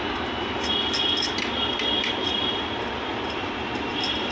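Metal fork tines clicking lightly as a peeled boiled egg is pricked with holes. Several sharp little ticks come about a second in and again near the end.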